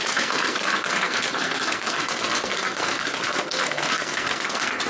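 A small audience applauding, a dense, steady patter of hand-clapping.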